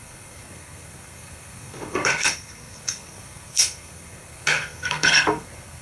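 Hands handling crochet thread and a small crocheted piece on a tabletop: soft rustling twice, with one sharp click near the middle.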